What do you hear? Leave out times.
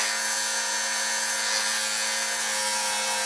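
Electric bench belt sander running steadily while a wooden handle is pressed against its narrow abrasive belt and sanded to shape.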